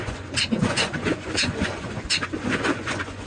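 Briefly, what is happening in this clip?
A litter of puppies whining and squeaking.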